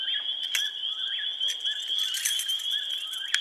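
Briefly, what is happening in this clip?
Frogs calling in a steady, high-pitched chorus.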